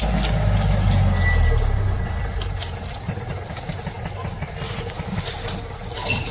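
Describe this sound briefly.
Outdoor ambience while fruit is picked from a tree: leaves and branches rustle, with scattered clicks and light knocks over a steady low wind rumble on the microphone.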